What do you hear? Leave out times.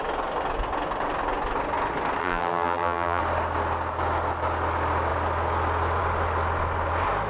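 Mitsubishi 6D16 inline six-cylinder diesel running on a test run in its boat's engine bay.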